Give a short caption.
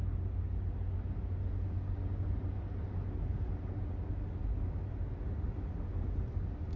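Steady road and engine noise inside a car cabin at freeway speed: a low, even rumble.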